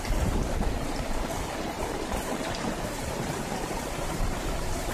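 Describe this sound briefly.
Heavy rain pouring onto pavement and parked cars, a dense steady hiss.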